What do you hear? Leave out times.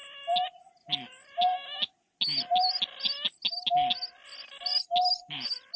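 Bird-call recording of greater painted-snipe (nhát hoa) and chàng nghịch calls mixed together.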